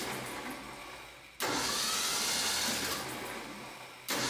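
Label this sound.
starter motor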